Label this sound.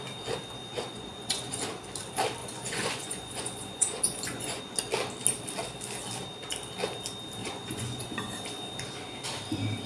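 chewing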